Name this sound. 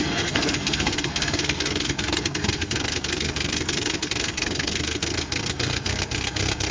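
aero engine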